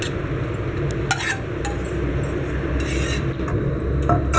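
Steel spoon scraping and clinking against a steel pan and a glass bowl as soaked boondi is spooned into yogurt, in a run of short clinks and scrapes, the loudest clink near the end.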